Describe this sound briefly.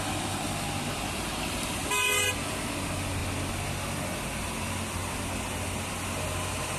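Heavy lorry engines running on the road with a steady low rumble, broken by vehicle horns.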